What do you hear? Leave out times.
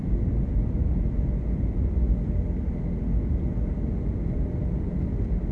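Car driving, heard from inside the cabin: a steady low rumble of engine and tyres on the road.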